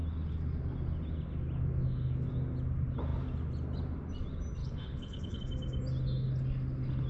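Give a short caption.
Small birds chirping.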